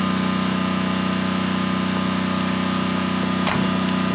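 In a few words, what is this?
engine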